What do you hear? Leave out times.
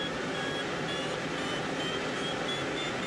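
Steady rush of air in a glider's cockpit in flight.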